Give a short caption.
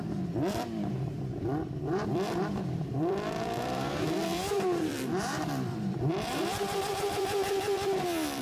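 Benelli TNT 600i's inline-four engine with an IXIL aftermarket exhaust being revved while standing: a run of quick throttle blips.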